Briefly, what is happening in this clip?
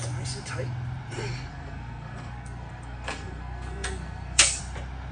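Scattered clicks and taps of hand tools and small parts as a new mass airflow sensor is fitted into the intake and its screws started, over a steady low hum.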